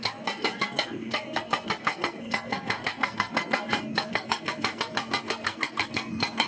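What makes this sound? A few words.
hydraulic breaker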